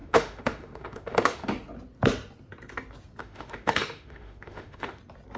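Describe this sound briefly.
Metal sockets and hand tools clicking and clinking against each other and the plastic tool case as loose pieces are handled and fitted back into their moulded slots. The clicks come irregularly, in busier bursts now and then.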